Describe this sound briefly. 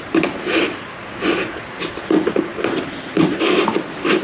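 A metal hand tool scraping and picking at tough old residue in a boat's bow-cleat mounting hole.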